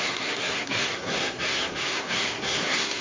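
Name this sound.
heat press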